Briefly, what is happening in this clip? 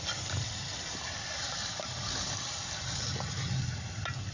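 A steel ladle stirring chicken pieces in a steel pot over a wood fire, with irregular sharp clinks and scrapes of metal on metal over a low sizzle.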